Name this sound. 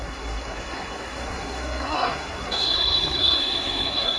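whistle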